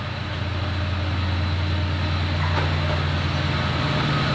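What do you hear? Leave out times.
Class 68 diesel-electric locomotive, with a Caterpillar V16 engine, approaching and running in alongside the platform.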